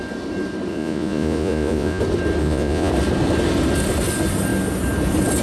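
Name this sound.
train horn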